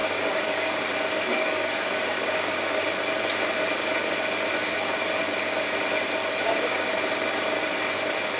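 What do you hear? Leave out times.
Reef Octopus needlewheel protein skimmer running steadily: an even pump hum with a constant tone, over a rushing hiss of air and water churning through the skimmer.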